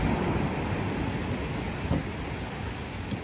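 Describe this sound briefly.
Surf breaking and washing on a sandy beach, a steady rush of waves, with wind on the microphone.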